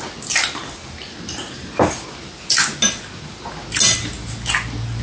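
Knife and fork clinking and scraping on a plate while cutting a soft pastry: a few light, separate clinks, the sharpest about four seconds in.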